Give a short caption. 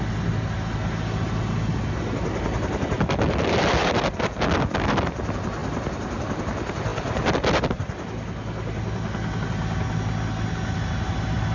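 Helicopter engine and rotor running in a steady drone with a steady whine, heard inside the cockpit.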